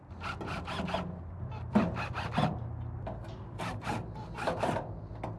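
Cordless drill backing out the screws of a pellet grill's hopper bottom plate. The motor hums steadily, rising slightly in pitch about one and a half seconds in, with repeated short scraping rasps from the bit and screws in the sheet metal.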